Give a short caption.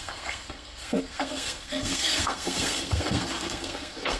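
Irregular light wooden knocks and taps of a thin rolling pin on a round wooden board as flatbread dough is rolled out thin and lifted onto the pin.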